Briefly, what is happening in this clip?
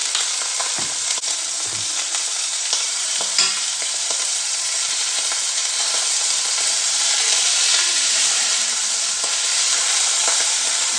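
Seasoned skirt steak searing in hot cooking oil in a stainless steel pot: a steady sizzle that swells a little at times.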